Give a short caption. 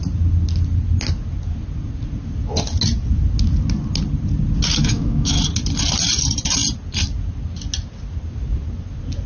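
Small plastic Lego pieces clicking and clattering as they are handled.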